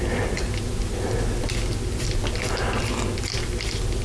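A screwdriver turning small screws into a folding knife's handle, heard as faint, irregular little clicks, more frequent toward the end.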